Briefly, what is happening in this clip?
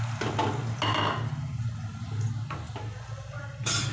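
Egg omelette mixture sizzling in butter in a stainless steel frying pan, with a few metal clinks and knocks of pan and utensils.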